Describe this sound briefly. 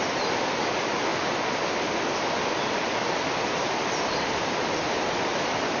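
Steady rush of a river running over rocky rapids. Faint short high chirps come and go over it.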